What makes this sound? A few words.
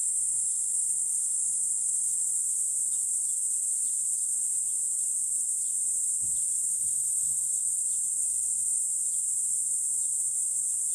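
cicada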